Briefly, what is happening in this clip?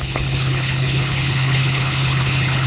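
Tow boat's engine running with a steady low drone, over the rushing hiss of wake water and spray around the surfboard.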